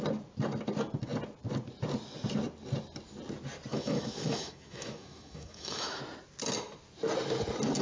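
Allen key turning a small screw and metal parts being handled in a jetboard's engine bay, loosening the throttle cable fitting: scattered faint clicks and scrapes, with a sharper click about six and a half seconds in.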